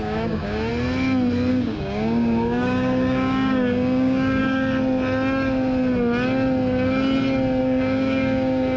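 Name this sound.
snowmobile engine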